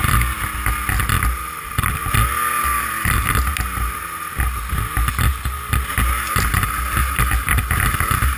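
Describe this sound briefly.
Yamaha FX Nitro snowmobile's four-stroke three-cylinder engine running at low speed, with rumble and wind on the microphone.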